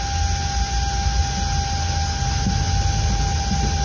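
Room tone: a steady low hum and hiss with a thin constant tone running under it.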